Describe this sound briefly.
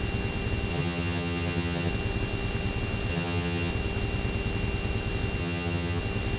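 Steady hiss and low hum of blank videotape playing after the recording has stopped, with a few faint steady tones.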